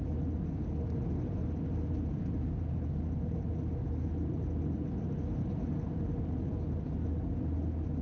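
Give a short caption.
Airbus A320 cabin noise in flight, heard from a window seat: a steady drone of the engines and rushing air, with a strong low hum underneath and no change throughout.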